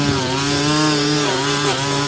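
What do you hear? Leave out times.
Gas two-stroke string trimmer cutting grass, its engine note repeatedly dropping and climbing back up as the throttle is let off and squeezed again.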